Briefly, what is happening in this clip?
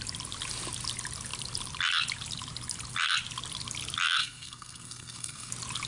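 A frog, which the uploader takes for a Pacific chorus frog, croaking in short single calls. There are about a dozen, unevenly spaced, some in quick pairs and threes, over a steady trickle of pond water.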